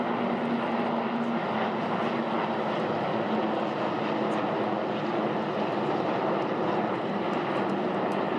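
A formation of Super Puma transport helicopters flying past, a loud steady drone of turbines and rotors with a hum that drops a little in pitch about one and a half seconds in.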